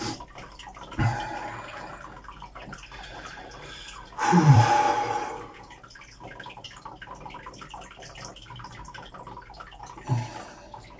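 Man sitting in an ice-water bath, breathing: about four seconds in, a long breathy sigh that falls in pitch, with short low sounds from his throat about half a second in and near the end. Faint water movement and drips from the bath.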